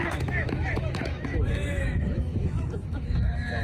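Spectators at a baseball game shouting a drawn-out, wavering cheer, with a few sharp snaps in the first second over steady crowd and field noise.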